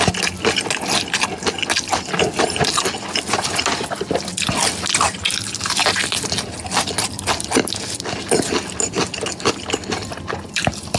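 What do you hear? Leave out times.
Biting and chewing crispy fried chicken wings coated in sauce: a steady run of irregular crunches and mouth clicks.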